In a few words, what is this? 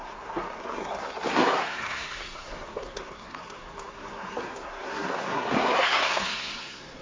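sea waves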